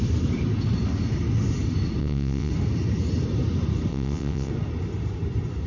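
Container freight train rolling past at speed: a steady low rumble of wagon wheels on the rails, easing a little near the end as the last wagons go by.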